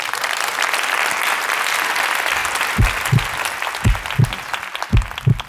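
Audience applauding, with three pairs of deep thumps in the second half. The applause cuts off at the end.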